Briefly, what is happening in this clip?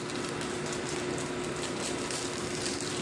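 Corn-puff screw extruder running: a steady machine hum with one constant tone, under a dense fine crackling as the heated corn meal is forced out through the die.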